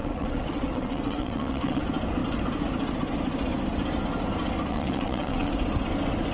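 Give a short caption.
Diesel locomotive's engine working as it hauls a train of coaches towards and past the listener. The coaches' wheels rattle over the rails as they go by.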